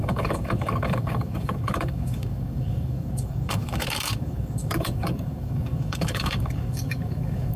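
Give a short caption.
Small metal tools and parts clinking and scraping against a Coleman 508 camp stove's steel body and pump tube as its check valve is fitted, in scattered bursts of clicks over a low steady hum.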